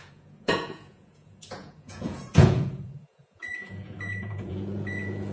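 900-watt microwave oven: a few knocks of its door and a louder clunk as it shuts, then three short keypad beeps, and the oven starts running with a steady hum at full power, heating oil in a glass bowl.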